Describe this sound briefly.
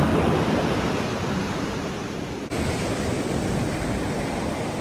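Waves breaking and washing up on the shore.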